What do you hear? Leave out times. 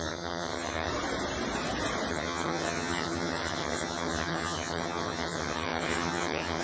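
Rushing river rapids: a steady, even rush of fast white water.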